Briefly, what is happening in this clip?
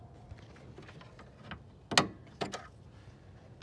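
Small plastic clicks and scraping from a small flathead screwdriver prying at the locking tab of a headlight bulb's plastic wiring connector while the connector is tugged. There are scattered light clicks.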